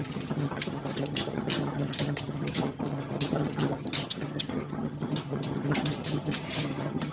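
Mahjong tiles clicking and clacking as players draw blocks of tiles from the walls and set them up in their hands during the deal: quick, irregular clicks with no steady rhythm.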